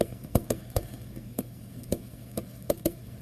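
Stylus tip tapping and clicking on a pen tablet while words are handwritten: about a dozen short, sharp clicks at an irregular pace.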